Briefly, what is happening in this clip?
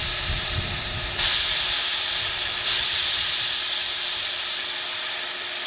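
High-pressure air hissing out of the release (bleed) valve on a PCP air compressor's fill hose, venting the pressure left in the line after filling an air rifle so the fill probe can be disconnected. The hiss swells louder several times as the valve is worked.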